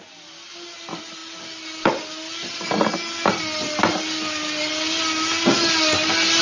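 A length of hardwood timber knocking several times against a miter saw's metal table and fence as it is slid and lined up for the next cut. A steady machine hum in the background grows slowly louder throughout.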